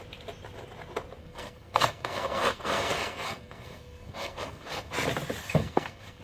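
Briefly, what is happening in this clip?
Cardboard box and molded paper-pulp packing tray handled by hand, with rustling and scraping of cardboard and plastic wrap and scattered sharp knocks.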